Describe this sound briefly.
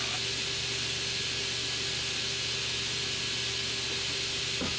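Desktop PC's cooling fans running steadily, a constant whir and hiss with a low hum, as the machine boots.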